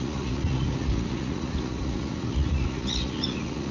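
Wind buffeting the microphone in a low, uneven rumble, with a few faint bird chirps about three seconds in.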